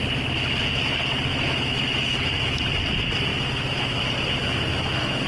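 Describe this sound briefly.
Old Yanmar inboard diesel of a sailboat running steadily under way, a constant low hum.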